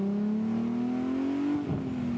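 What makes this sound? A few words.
car engine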